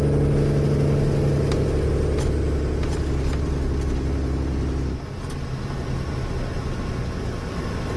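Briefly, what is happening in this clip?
1993 Mack CH truck's straight-piped 470 hp Mack E7 diesel pulling as the truck drives, heard from inside the cab.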